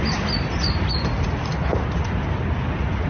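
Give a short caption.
Spade cutting into lawn turf and lifting sods.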